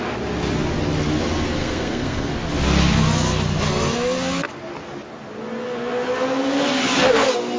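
Motorcycle engine revving as it speeds past, its pitch rising in several glides in the second half, then cutting off suddenly near the end.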